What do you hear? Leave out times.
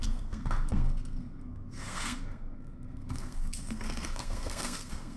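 Foil hockey card pack wrappers being torn open and crinkled, in irregular bursts of rustling. A few sharp knocks stand out.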